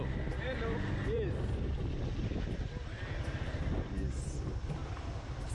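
A motorcycle engine running with a steady low rumble, with voices over it near the start and again near the end.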